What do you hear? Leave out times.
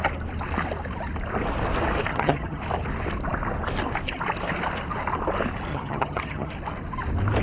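Kayak moving through open water: water splashing and rushing along the hull in a steady run of small splashes, with wind rumbling on the microphone.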